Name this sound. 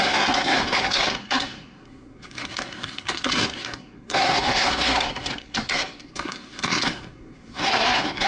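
frozen okra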